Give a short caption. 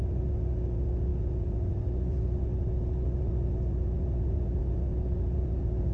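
Concrete mixer truck's diesel engine running steadily, a low, even rumble with a constant hum over it.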